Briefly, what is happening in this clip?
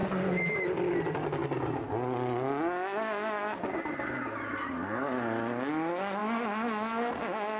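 Racing car engine revving hard, its pitch climbing and dropping again and again.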